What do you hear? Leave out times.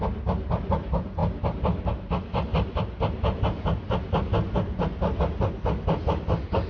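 A Baldwin-built USATC S160 2-8-0 steam locomotive working hard up a gradient, its two-cylinder exhaust beating in a quick, even chuffing rhythm that grows louder as it approaches.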